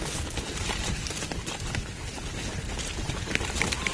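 Mountain bike rolling down a dirt woodland trail: tyres running over earth and leaf litter while the bike rattles and knocks over the rough ground, with low wind rumble on the microphone.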